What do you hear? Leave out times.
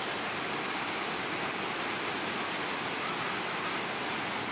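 Waterfall and rocky stream: a steady, loud rush of falling and tumbling water.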